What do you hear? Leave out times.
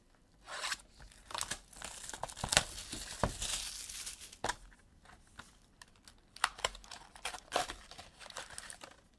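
Panini Recon basketball card packs being torn open, their wrappers ripping and crinkling in repeated bursts with short pauses between.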